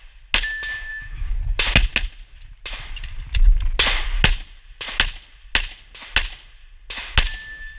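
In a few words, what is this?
pistol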